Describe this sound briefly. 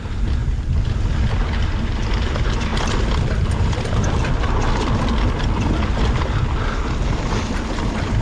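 Wind rushing over the microphone, with the rumble of a mountain bike's tyres on a dirt trail and the rattles and sharp knocks of the bike over rough ground at speed.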